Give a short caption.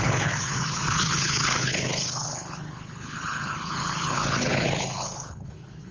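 Motor vehicles passing on a road: engine hum and tyre noise swell and fade, ease off for a moment.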